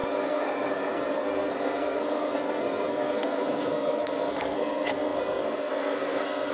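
Steady mechanical hum made of several level tones over a noise bed, with a few faint clicks about four to five seconds in.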